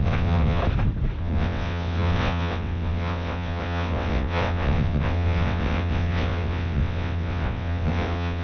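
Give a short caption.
Wind buffeting the microphone.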